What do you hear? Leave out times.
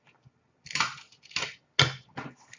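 Hands handling trading cards and a foil card-pack wrapper: irregular crinkling, rustling and card clicks.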